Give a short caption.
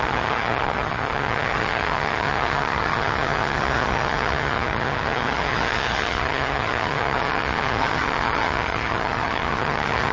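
Steady road traffic noise from passing vehicles.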